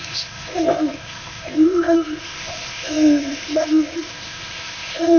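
A toddler's short wordless hums, 'mm' sounds, about five in a row, each held on one note for under a second.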